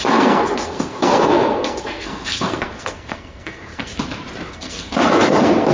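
Tennis ball struck by rackets and bouncing on an indoor hard court, a handful of sharp pops, each ringing out in a long echo in the big hall. The loudest come about half a second and a second in, with another near the end.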